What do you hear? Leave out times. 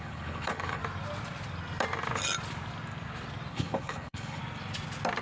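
Steel meat cleaver chopping frogs on a round wooden chopping block: sharp knocks at an irregular pace.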